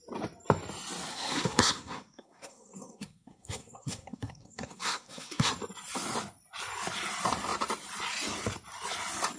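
Stiff white card being handled, slid and pressed by hand: irregular bursts of scraping and rustling with many small taps and clicks.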